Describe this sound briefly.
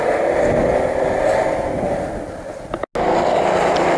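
Nissan Patrol 4x4 on tractor tyres revving as it ploughs through flooded marsh and deep mud, water splashing and churning around the wheels.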